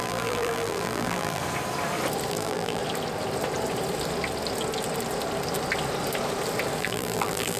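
Stinky tofu cubes deep-frying in a wok of hot oil, the oil bubbling and sizzling steadily, with scattered light clicks from a metal skimmer stirring and lifting the pieces.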